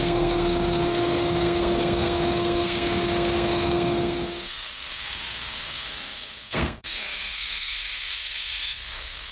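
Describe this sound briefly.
A steady hiss that changes level abruptly several times.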